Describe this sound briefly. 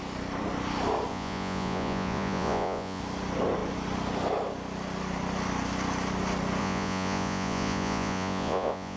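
Gas-engine pressure washer running steadily, with its high-pressure water jet from a 25-degree tip hissing and spattering against a truck's body panels.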